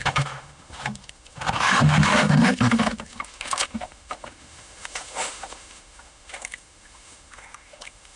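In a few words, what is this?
water splashing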